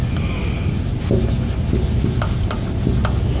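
Marker pen writing on a whiteboard: faint short taps and strokes, starting about a second in.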